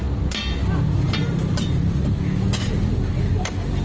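A metal spatula clacks sharply against a flat iron griddle about five times at an uneven pace, over the steady sizzle of frying.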